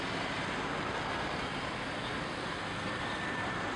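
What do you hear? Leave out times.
Steady road traffic and vehicle engine noise.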